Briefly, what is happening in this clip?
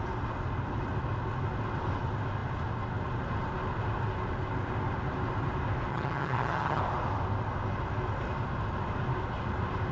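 Steady wind rumble and road noise on a bicycle-mounted action camera while riding.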